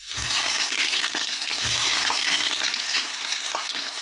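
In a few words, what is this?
frying egg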